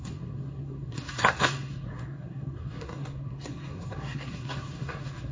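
Pages of a hardcover picture book being opened and turned by hand: two brief papery rustles about one and a half seconds in, then fainter page flips, over a steady low hum.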